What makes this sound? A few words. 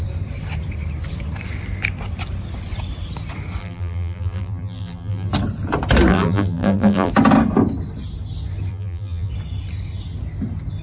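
bird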